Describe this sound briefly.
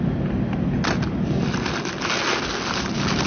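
Clear plastic bags and carded jewelry crinkling and rustling as they are handled and shuffled in a cardboard box, in irregular bursts.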